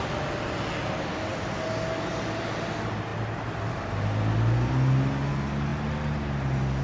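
Seagrave Marauder II fire engine driving off up the road on an emergency response, its diesel engine running under road and traffic noise. A deeper, steady engine drone comes in about three and a half seconds in.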